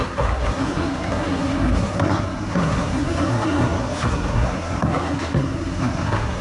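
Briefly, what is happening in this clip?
CCC garbage truck with a PakMor rear-loader body.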